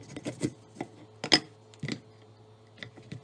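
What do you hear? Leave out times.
Large kitchen knife chopping a pomfret into pieces on a wooden cutting board: irregular knocks of the blade striking the board through the fish, some single, some in quick runs. A steady low hum sits underneath.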